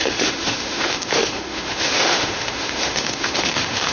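Short-handled spade digging into forest soil: several separate scrapes and chops of the blade into earth and leaf litter, spaced irregularly.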